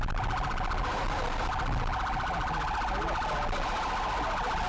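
Loud emergency-vehicle siren sounding a rapid, steady pulsing tone.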